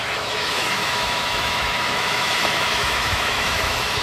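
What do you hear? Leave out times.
An airplane flying overhead.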